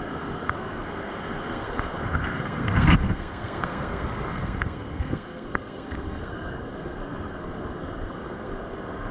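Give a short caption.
Ocean surf breaking and washing on a beach, a steady roar of water with wind rumbling on the microphone.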